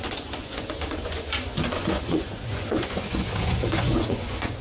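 Footsteps going down a yacht's interior staircase: soft, irregular steps and taps over a steady low hum.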